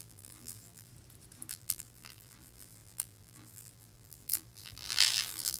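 Dry, papery petals of a preserved rose crackling and tearing as they are pulled off by hand: scattered light clicks, then a louder crinkling rustle about four and a half seconds in.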